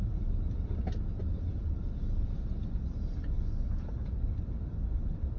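Steady low rumble with a few faint clicks, the clearest about half a second in.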